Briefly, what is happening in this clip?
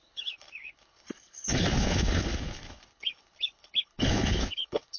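Sand poured from a small cup into a miniature brick well, four pours each giving a short hiss.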